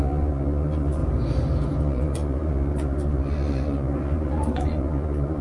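Steady low rumbling background noise with a few faint clicks.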